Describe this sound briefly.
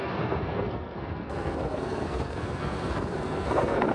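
Motorcycle riding along a road, its engine running steadily under a rumble of wind on the microphone.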